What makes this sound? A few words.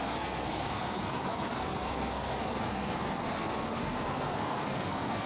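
dam waterfall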